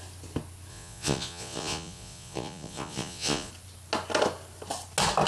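Small objects being handled and moved about on a shelf: scattered light clicks, knocks and rustles, then a louder clatter near the end as a pair of spare glasses drops. A low steady hum runs underneath.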